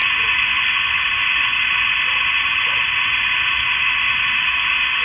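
Receive static (band noise) from an Icom IC-7100 HF transceiver's speaker, a steady hiss, while a Tarheel screwdriver antenna is run toward resonance. The static is the tuning cue: the more resonant the antenna, the more white noise or static is heard.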